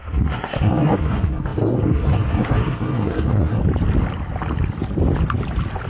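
Wind rumbling on the microphone over water splashing and sloshing around a stand-up paddleboard being paddled, the noise swelling roughly once a second.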